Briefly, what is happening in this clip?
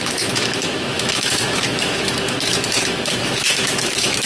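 Replacement fluorescent-light ballast and its wires being handled.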